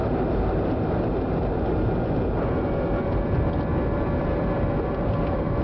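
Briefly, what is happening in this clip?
Boeing 747-400 on its landing roll heard from inside the cabin: a loud, steady roar of engines, airflow and runway rumble.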